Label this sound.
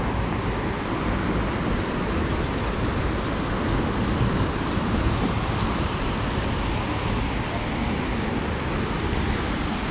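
river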